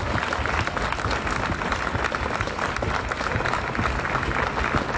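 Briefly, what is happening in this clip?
Large crowd applauding: many people clapping at once in a dense, sustained patter.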